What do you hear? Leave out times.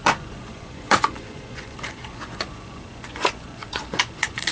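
A cardboard Pocky box being opened by hand.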